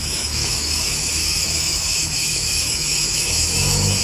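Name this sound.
cicada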